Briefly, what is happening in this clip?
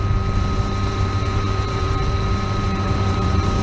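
FPV aircraft's electric motor and propeller heard on board, a steady whine of several fixed tones over a rushing wind noise and low rumble, holding a constant throttle in cruise.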